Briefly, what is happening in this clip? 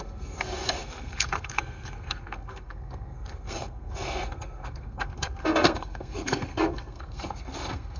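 Scattered clicks, ticks and scrapes of hand work on the intake: a ratcheting screwdriver at the hose clamp and the rubber intake air duct being pushed and twisted onto the throttle body. A steady low rumble lies underneath.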